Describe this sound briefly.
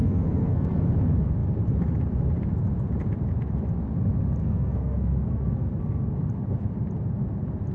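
Caterpillar C13 ACERT diesel engine of a NABI 40-SFW transit bus, heard from the rear seat.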